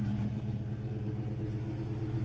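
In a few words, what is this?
car engine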